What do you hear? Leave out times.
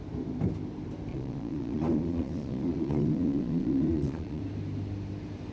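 ScotRail electric multiple unit moving slowly along the platform.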